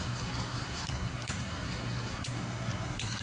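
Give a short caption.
Small hand wire tool clicking sharply and irregularly, about fifteen times, as wire ends are cut, stripped and crimped into butt connectors, over a steady low hum.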